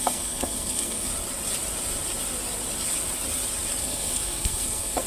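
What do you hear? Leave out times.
Sliced vegetables sizzling over high heat in a nonstick pan, with a spatula stirring and scraping them and a few clicks against the pan.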